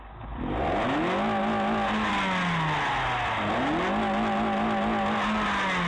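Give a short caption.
Volkswagen DOHC 16-valve four-cylinder engine idling with a low rumble.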